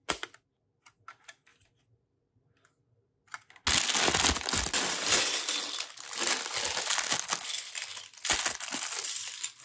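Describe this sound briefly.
Plastic Lego bricks clicking and snapping together as they are handled and pressed into place.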